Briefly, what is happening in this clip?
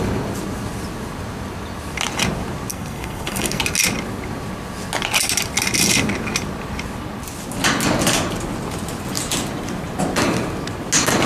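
Blue-and-gold macaw climbing on the aviary's metal bars and rope ring, its beak and feet knocking, scraping and rattling the wire in irregular clusters.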